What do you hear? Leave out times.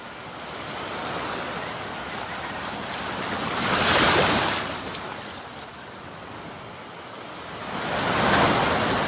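Surf: waves washing in.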